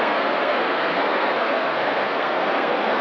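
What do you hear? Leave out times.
Ocean surf on a rocky coast, an even, continuous wash of noise without distinct individual wave breaks.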